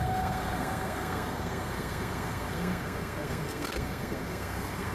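Floodwater rushing steadily across a road crossing, a continuous noisy wash. A faint steady tone sounds for the first second or so, and a single sharp knock comes about four seconds in.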